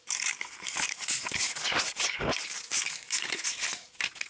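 Handling noise as a cardboard box is picked up and carried, with the camera jostled: a busy, irregular run of rustles, scrapes and knocks of cardboard.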